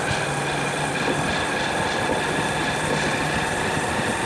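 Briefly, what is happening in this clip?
A few quiet clicks and knocks.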